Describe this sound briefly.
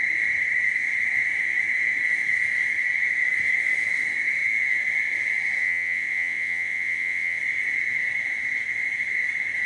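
Insects trilling steadily in one unbroken high-pitched drone.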